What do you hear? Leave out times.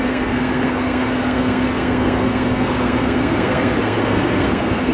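EF65 electric locomotive standing at the platform with a steady low hum from its running equipment.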